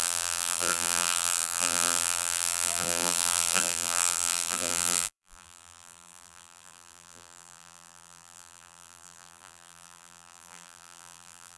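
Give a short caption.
Chicken frying and sizzling in oil in a steel kadai over a fire.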